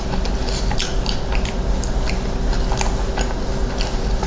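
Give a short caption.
Close-miked chewing of a mouthful of food, with many short wet mouth clicks and smacks scattered throughout.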